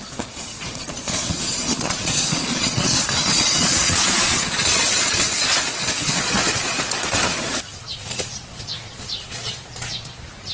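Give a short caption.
Hand tools chopping and scraping into dry, leaf-strewn soil.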